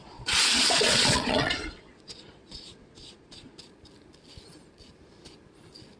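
A loud hiss lasting about a second, starting just under half a second in. After it comes a run of short scrapes: a safety razor drawn over butter-coated stubble, a few strokes a second.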